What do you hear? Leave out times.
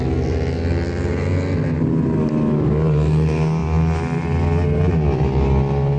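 Motorcycle engines revving and passing in a race, several at once, their pitch rising and falling.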